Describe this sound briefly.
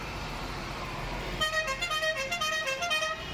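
A parade convoy of vehicles driving past, with a truck's diesel engine rumbling and horns sounding held toots at changing pitches.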